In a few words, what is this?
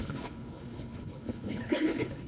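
test tone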